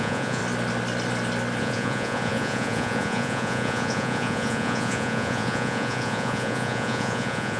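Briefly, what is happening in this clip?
Aquarium pump running steadily: a constant hum under an even rush of moving water.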